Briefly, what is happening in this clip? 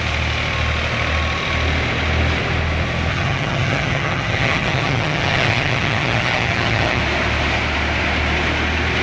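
A tractor-driven paddy thresher running: a steady low engine hum under load, with a high whine above it that wavers in pitch, as rice sheaves are fed into the machine.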